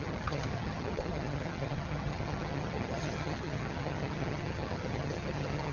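Steady rushing noise of wind and fast river current, with a deep rumble. A short swish comes about two and a half seconds in as a casting rod is swung.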